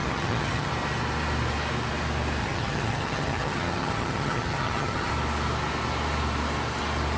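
Steady outdoor background noise: a low rumble under an even hiss, with no clear single event.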